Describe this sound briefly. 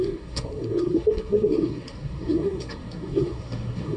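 Domestic racing pigeons cooing.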